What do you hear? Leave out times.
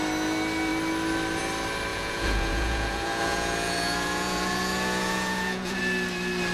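2016 Porsche 991.1 GT3 Cup car's flat-six racing engine at full throttle, heard from inside the cockpit.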